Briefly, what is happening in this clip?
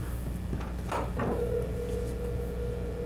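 A sharp click.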